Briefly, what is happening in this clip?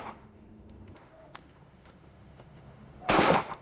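Beretta M9 9 mm pistols firing single shots.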